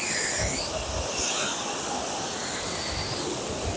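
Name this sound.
waterfall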